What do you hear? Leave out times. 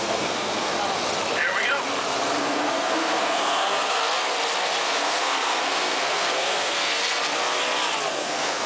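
A field of winged 360 sprint cars running on a dirt oval, their 360-cubic-inch V8 engines heard together, each pitch rising and falling as the cars circle.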